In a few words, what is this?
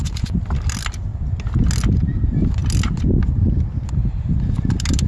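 dirt bike engine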